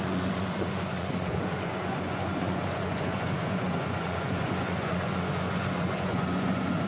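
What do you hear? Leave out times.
Compact rice combine harvester running steadily while cutting and threshing rice: a continuous engine and machinery drone.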